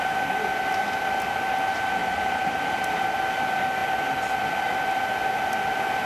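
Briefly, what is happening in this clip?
Steady two-tone whine over an even hiss, typical of a blower drawing the coal fire of a live-steam 5-inch gauge model locomotive.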